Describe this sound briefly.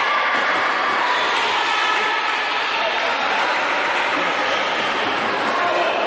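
Echoing voices of players and spectators in a sports hall during a futsal match, with the ball thudding on the court floor.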